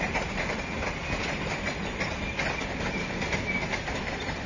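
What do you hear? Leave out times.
Passenger coaches rolling past, their wheels clicking over the rail joints, with a steady high squeal as the train slows to arrive.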